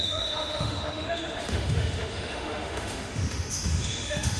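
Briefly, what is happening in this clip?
A basketball being dribbled on a hardwood gym court during play, with sneakers squeaking and players' indistinct calls, all echoing in a large hall.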